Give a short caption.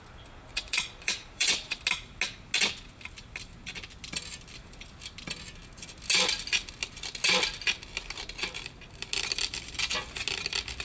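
Mirror panels clinking and cracking under bare feet: scattered sharp clicks.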